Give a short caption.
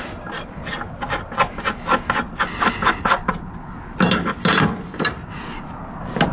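A wrench working bolts on a grain auger's red steel head housing.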